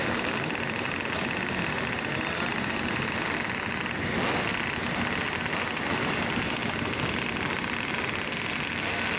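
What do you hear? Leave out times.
Several racing motorcycle engines running and revving together at a starting line, loud and continuous.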